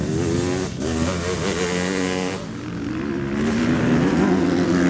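Motocross bike engines revving hard, the pitch climbing and dropping again and again as riders open and close the throttle and shift gears, with a brief break about a second in.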